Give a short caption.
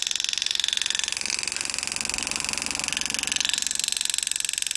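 A power-assist engraving graver hammering rapidly as its steel point cuts lines into a coin, making a steady fast chatter.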